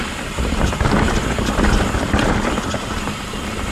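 Yeti SB150 full-suspension mountain bike descending a rocky, rooty dirt trail at speed: tyre noise over the ground with frequent knocks and rattles from the bike as it hits roots and rocks, and wind rumbling on the microphone.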